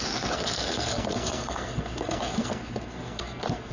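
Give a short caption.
Packaging being handled: paper and plastic wrapping rustling and crinkling, with scattered small clicks and knocks from a boxed shock absorber and a bag of hardware.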